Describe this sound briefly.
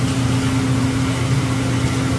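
Steady low hum with a faint even hiss: background room tone, with no distinct event.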